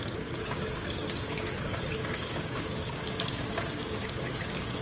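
Steady rush of water feeding a blue bowl concentrator, swirling round the bowl and draining out through the center riser, with a faint steady hum underneath.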